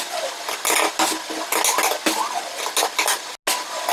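A metal spoon scooping mango pickle from a plastic tub into a plastic jar, giving a series of irregular clinks and scrapes.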